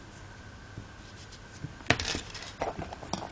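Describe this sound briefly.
Scissors snipping wool yarn.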